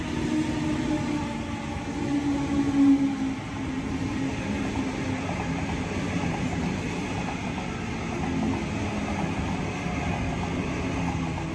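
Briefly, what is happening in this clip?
Sydney Trains double-deck electric train running along the platform with a steady rumble of wheels on rail. The traction motors whine, and the whine falls slowly in pitch as the train slows.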